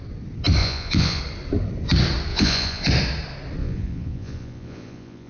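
Hammer blows on a driver, tapping a new bearing into the heated differential case of a 1995 Honda Foreman 400 ATV: seven sharp metallic strikes at an uneven pace, each with a short bright ring, one of them lighter.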